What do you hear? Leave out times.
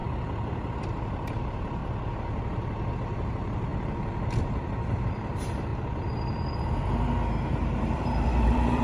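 Fire engine running with its lights on amid steady street rumble.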